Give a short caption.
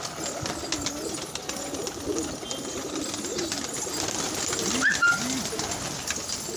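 A flock of domestic pigeons cooing continuously, with bursts of wing flapping.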